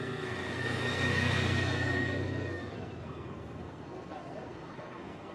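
Police motorcycle riding past close by: a low engine hum with a steady high whine, loudest about a second in, then dropping in pitch and fading away about two and a half seconds in.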